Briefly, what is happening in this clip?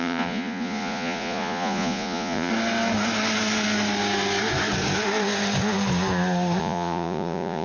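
Rally cars, among them a Seat Ibiza and a Citroën Saxo, driven hard past one after another on a tarmac special stage: engines revving up and down through gear changes and lifting off for the bends.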